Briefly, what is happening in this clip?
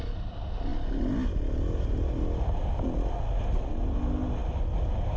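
Dirt bike engine running as the bike rides along a dirt trail.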